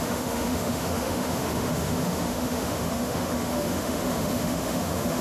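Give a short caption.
Tractor-driven maize sheller-dehusker threshing maize cobs, with the Farmtrac tractor's engine running under load: a loud, steady mechanical din of the threshing drum and drives.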